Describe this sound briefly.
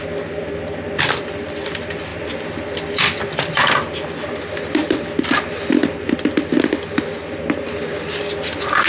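Plastic fuel pump module being prised and worked apart with a metal rod and pliers: irregular sharp clicks, snaps and knocks of metal on hard plastic, over a faint steady hum.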